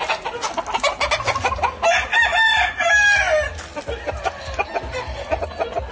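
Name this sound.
rooster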